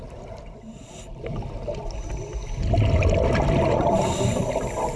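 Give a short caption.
Scuba diver breathing through a regulator underwater.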